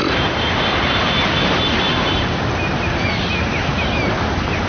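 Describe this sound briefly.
Steady rushing outdoor background noise with faint bird chirps.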